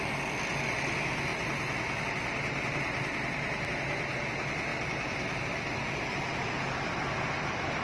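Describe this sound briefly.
Heavy diesel machinery engine running steadily with a low throb.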